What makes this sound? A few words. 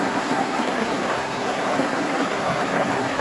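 stream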